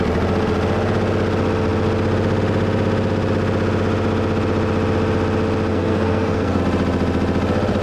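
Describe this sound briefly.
The old inline-six engine of a World War II Chevrolet truck runs steadily after years of sitting.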